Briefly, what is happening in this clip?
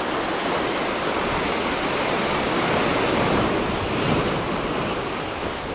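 Sea waves breaking and washing over shoreline rocks, with wind buffeting the microphone. The surf swells louder a few times.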